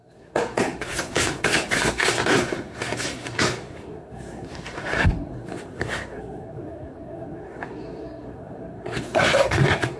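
A tarot deck being shuffled by hand: a quick run of crisp card clicks and slaps for a few seconds, then a quieter stretch, and the shuffling picks up again near the end.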